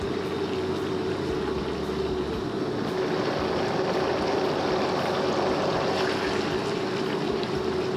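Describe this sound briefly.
Chunjang (black bean paste) frying in hot lard in a carbon-steel wok, a steady loud sizzle as the paste bubbles through the oil.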